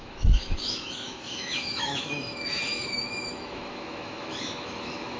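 Caged birds in an aviary chirping and whistling, with many short thin high calls overlapping. There is one loud thump about half a second in.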